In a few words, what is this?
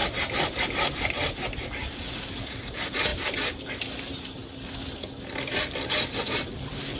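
hand saw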